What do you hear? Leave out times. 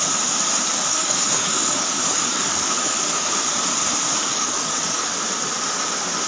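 Waterfall and rocky stream rushing: a loud, steady wash of falling and tumbling water.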